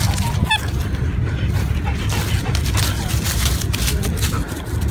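German Shepherd at play with one short high squeak a little under a second in, over a steady low rumble on the microphone and faint rustling.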